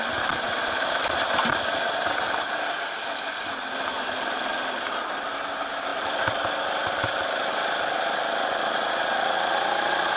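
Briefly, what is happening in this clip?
Rental go-kart engine running under throttle, heard from onboard the kart.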